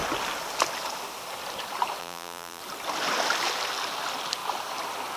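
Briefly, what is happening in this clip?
Shallow seawater sloshing and lapping around hands and a sea trout held in the water for release, with a couple of faint clicks.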